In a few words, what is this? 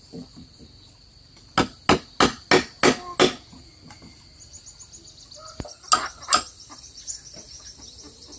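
rooster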